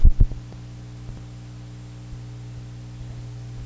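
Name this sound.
mains hum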